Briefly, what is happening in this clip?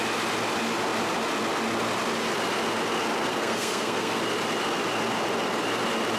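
R160 subway train pulling out of the station and running off into the tunnel, a steady rumble with a thin high-pitched whine that comes and goes.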